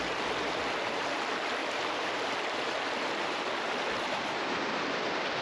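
Fast water rushing steadily down the boat chute of a river weir.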